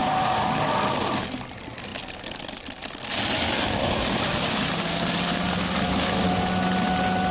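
Battery-powered motor of a Dry Flush portable toilet running its flush cycle, twisting the foil bag liner shut around the water in the bowl. A steady whirring with a whine drops away a little under one and a half seconds in. It comes back about a second and a half later with the rustle of the twisting foil.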